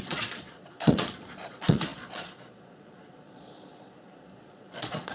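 Pomeranian panting in short noisy breaths, with a couple of short knocks in the first few seconds, then a quieter stretch and more panting near the end.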